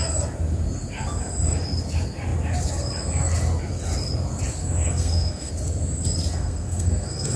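Insects chirping in short, high notes that repeat about once a second, over a low steady hum.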